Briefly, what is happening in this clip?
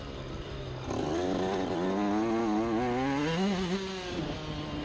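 Suzuki RM 125 two-stroke single-cylinder motocross engine ridden hard, revving up and dropping back again and again as the rider accelerates, shifts and backs off.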